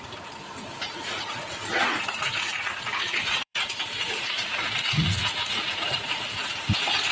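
Chicken strips, green capsicum and onion sizzling steadily in a hot oiled pan as sauce is poured in, with light clinks of utensils against the pan. The sound drops out for an instant a little before the midpoint.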